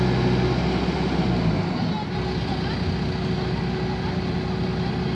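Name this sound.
skid-steer loader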